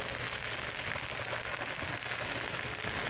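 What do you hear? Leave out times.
Chicken pieces frying on an electric griddle: a steady sizzling hiss, with a few soft knocks from handling and some wind rumble on the microphone.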